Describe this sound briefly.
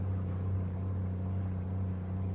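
A heavy truck's diesel engine drones steadily under way, heard from inside the cab, with a deep, even hum.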